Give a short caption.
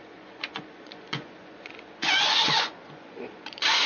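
Screwdriver backing screws out of an old D-Link gateway's plastic case. There are about eight short bursts of grinding noise, several with a rising whine, and small clicks between them.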